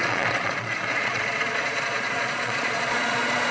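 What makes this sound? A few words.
blender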